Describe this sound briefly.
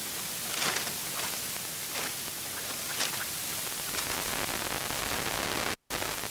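Steady, loud hiss of outdoor noise, with a handful of brief sharp sounds scattered through it.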